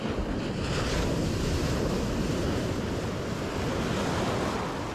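Shallow surf washing and foaming in over the sand, with wind buffeting the microphone; the wash swells up about a second in and runs on steadily.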